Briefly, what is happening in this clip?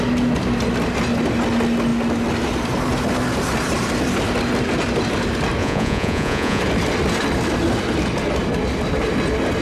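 Vintage passenger coaches rolling past, wheels clicking over the rail joints.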